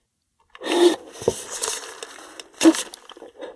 Fast Food Soda - Ice rattling, sloshing, sipping, straw squeaks, drinking
Recorded my fast food soda pop. Included the ice rattling in the cup, ice sloshing in the liquid, shaking the cup, pulling the straw up and down, sipping the soda and that empty soda sucking sound.
Recorded in my sound booth with a Neumann TLM 103.
ice, plastic-straw, coke, ice-rattle, swallow, iced-drink, pop, soda, drink, slurping, carbonated, sip